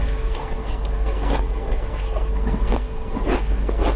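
Shaved ice being chewed with irregular crunches and crackles close to the microphone, with a metal spoon scooping ice from a plastic bowl near the end. A steady low hum runs underneath.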